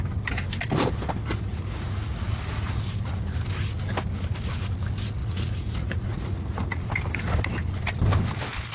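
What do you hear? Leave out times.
Scattered clicks, scrapes and rustles of hand work along a baseboard: blue painter's tape being pulled from the roll and pressed down, and a paper towel wiping, over a steady low hum.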